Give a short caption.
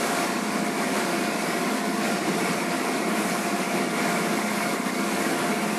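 Steady machine drone with a constant whine.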